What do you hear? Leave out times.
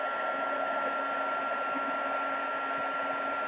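Embossing heat gun running steadily: an even fan hiss with a steady high whine, blowing hot air to melt embossing powder.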